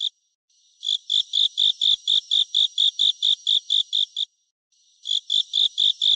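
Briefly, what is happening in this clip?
An insect stridulating, labelled as a grasshopper.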